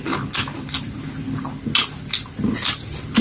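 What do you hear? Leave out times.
A person chewing a mouthful of rice and chicken curry eaten by hand, close to the microphone: wet, irregular mouth clicks and smacks, a few louder than the rest.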